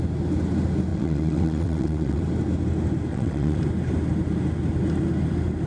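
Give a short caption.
Steady cabin noise of a Boeing 737-800 in flight, heard from inside the cabin: the low, even drone of its CFM56-7B turbofan engines and the rush of air along the fuselage.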